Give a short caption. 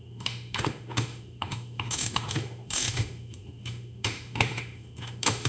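Ratchet wrench clicking in quick runs, with short pauses between, as the transmission's case bolts are snugged down one after another. A low steady hum lies underneath.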